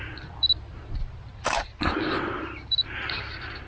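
Handling noise from a camera being gripped and adjusted: a sharp click a little under two seconds in, soft rubbing and rustling after it, and two brief high tones.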